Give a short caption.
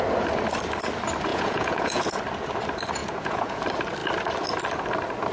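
A 2019 Rad Power Bikes RadMini Step Thru fat-tire e-bike and its front basket and handlebar accessories rattling and clicking as it rides off the sidewalk over grass and dirt.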